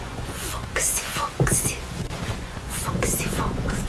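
A woman whispering in short, breathy bursts.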